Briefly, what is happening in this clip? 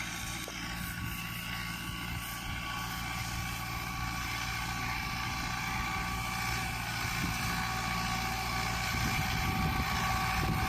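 Tractor engine running steadily while pulling a boom sprayer, growing gradually louder as it comes closer.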